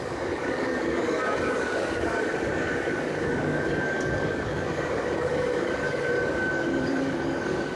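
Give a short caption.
Passenger train running, heard from on board.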